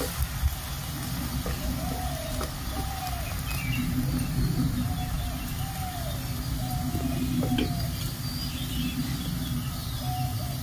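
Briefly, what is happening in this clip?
An aloo paratha frying in oil and butter in a metal kadai, sizzling steadily.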